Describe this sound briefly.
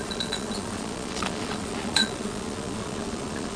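French bulldog eating dry kibble from a bowl: faint scattered crunching and clicking.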